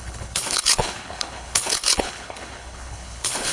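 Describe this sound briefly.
Shotgun shots fired at doves.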